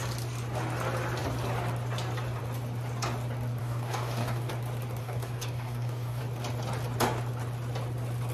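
Electric garage door opener raising a sectional overhead door: a steady motor hum with the rattle and clicks of the door's rollers in their steel tracks, starting abruptly and running evenly, with one sharper click near the end.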